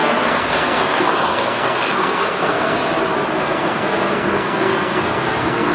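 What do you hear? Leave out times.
A pack of late model stock cars racing with their V8 engines at full throttle.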